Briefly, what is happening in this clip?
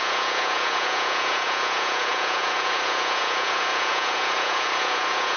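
Generator engine running loudly and steadily: a constant drone with a thin, steady whine over it.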